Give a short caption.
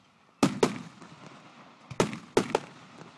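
Aerial fireworks shells bursting: about a dozen sharp booms, several in quick pairs, each trailing off in echo.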